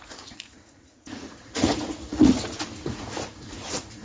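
Hiking boots stepping over rock slabs and grit on the floor of a rock tunnel: uneven footsteps and scuffs that start about a second in, with one heavier step about halfway through.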